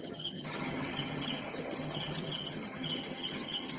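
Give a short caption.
Night insects trilling in a high, fast, steady pulse.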